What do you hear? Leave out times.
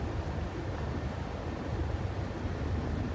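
Motorboat under way on a lake: a steady rush of wind and water over a low engine hum.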